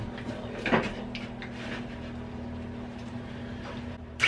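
A low steady hum with a knock about a second in, then near the end a benchtop electric power saw is switched on and its motor comes up loud.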